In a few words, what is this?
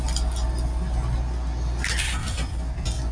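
mouse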